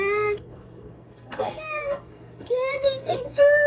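A child's high-pitched wordless vocal noises in a puppet voice, three sounds in a row, the last one longer and held steady, with a meow-like quality.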